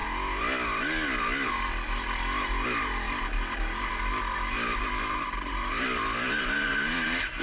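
Honda CR250 two-stroke single-cylinder dirt bike engine under hard throttle on a steep rocky hill climb, revs rising and falling quickly as the rider works the throttle. It holds a steady high rev near the end, then the revs drop sharply.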